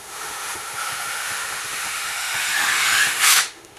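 A wide metal drywall skimming blade drawn down a wall under firm pressure through wet joint compound, held at about 45 degrees: a steady scraping swish that grows slightly louder, ending in a short, louder scrape near the end.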